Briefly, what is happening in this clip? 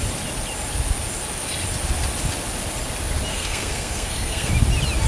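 Outdoor field ambience: an irregular low rumbling noise like wind buffeting the microphone, over a faint steady high whine.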